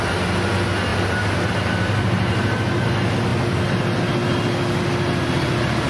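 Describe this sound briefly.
Metrolink diesel-hauled commuter train moving through the station, its locomotive's engine running with a steady low drone under the rumble of the train.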